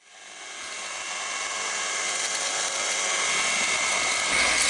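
Electric drill with a paddle mixer running steadily, churning a gritty lime mortar of coarse sand, crushed brick and hydraulic lime in a plastic bucket. The motor noise grows louder over the first seconds after starting, and a higher tone comes in near the end.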